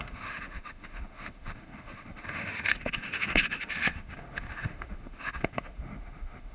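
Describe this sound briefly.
A hiker breathing hard in repeated heavy breaths while climbing, with a few sharp clinks from the steel safety chain in hand.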